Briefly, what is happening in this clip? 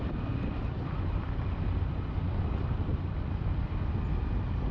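Steady drone of a vehicle's engine and tyres on a rough dirt road.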